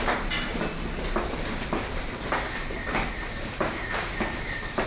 Fugang Station, Taoyuan County - soundwalk
After taking the elevator from the platform, And then out of the station, Sony PCM D50+ Soundman OKM II